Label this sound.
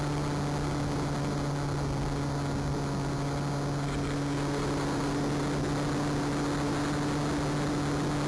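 RC plane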